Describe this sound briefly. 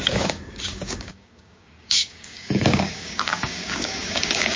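Cardboard box and dense foam packaging inserts being handled and pulled apart, a run of rustling and scraping with sharp taps and knocks.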